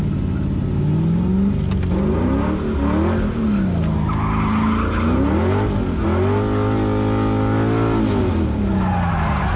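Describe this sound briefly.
LS V8 engine of a swapped Mazda Miata NB revving up and down repeatedly through a drift, heard from inside the cabin.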